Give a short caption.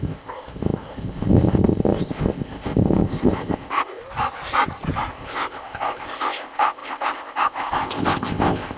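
Dogs playing at close range, with loud, irregular low rumbles and thumps through most of it.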